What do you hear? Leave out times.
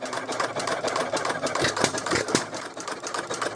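1915 Fairbanks-Morse Model Z hit-and-miss engine running under its governor.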